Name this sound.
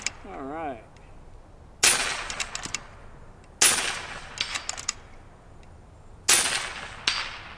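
air rifle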